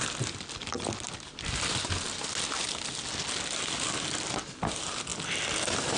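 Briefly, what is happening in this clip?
Plastic wrapping bag crinkling and rustling as it is pulled off a boxed 3D printer, with cardboard packing inserts scraping and knocking.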